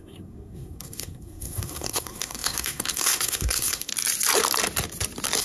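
Foil wrapper of a Donruss basketball card pack crinkling and tearing open by hand. It starts about two seconds in and grows louder as the pack is ripped apart.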